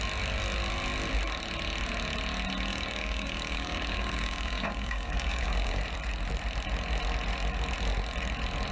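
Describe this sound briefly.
Citroën 2CV cross car's air-cooled flat-twin engine racing hard, heard from inside the stripped cabin, its pitch rising and falling with throttle and gear changes over a steady low rumble.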